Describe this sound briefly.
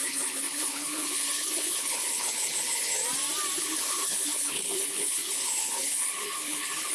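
Electric angle grinder with a sanding disc sanding a wooden tabletop: a hissing whine whose pitch wavers up and down as the pad is pressed and moved over the wood.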